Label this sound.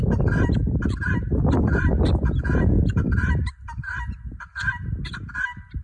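guinea fowl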